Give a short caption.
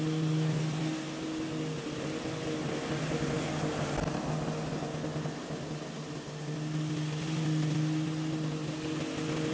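Toro TimeMaster walk-behind lawn mower running steadily while cutting grass.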